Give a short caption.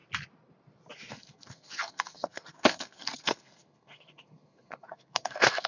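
Gloved hands unwrapping and opening a sealed trading-card box: plastic wrap crinkling and cardboard scraping in irregular bursts, with sharp clicks and taps between them.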